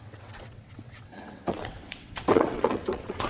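Footsteps scuffing and crunching on loose stones and rubble, growing into a louder run of clattering steps about halfway through as someone climbs down onto the rubble floor, with a small room's echo.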